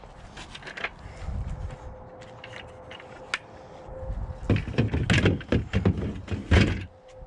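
Kayak dolly wheels and parts knocking and thudding against the hollow plastic kayak hull as they are stowed in its storage hatch. There is a cluster of knocks about four and a half to five and a half seconds in and one heavy thud about six and a half seconds in.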